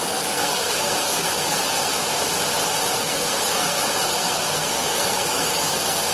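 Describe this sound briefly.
Steady, even rushing noise with no separate events.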